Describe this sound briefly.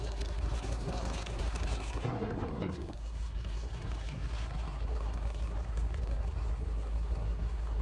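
North American T-6 Texan's nine-cylinder Pratt & Whitney R-1340 radial engine running steadily on the ground with its propeller turning, a deep, rapid pulsing.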